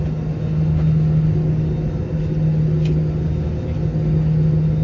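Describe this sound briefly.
Steady low drone and rumble inside an Airbus A320 cabin on the ground.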